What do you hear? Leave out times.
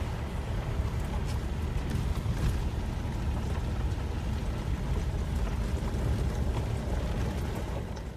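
A 2006 VW Beetle's diesel engine driving, heard from inside the car, with a steady low hum.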